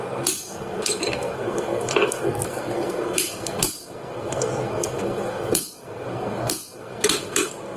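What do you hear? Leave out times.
Hammer blows on a hand-held steel tool set on a red-hot rail spike on the anvil: about fifteen sharp, irregularly spaced metal strikes, a few with a brief ring, over a steady background noise.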